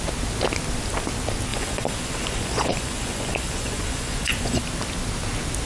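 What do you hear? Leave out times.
Close-miked mouth sounds of someone chewing a chocolate buttercream.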